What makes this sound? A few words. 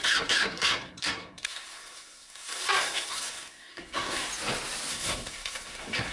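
hammer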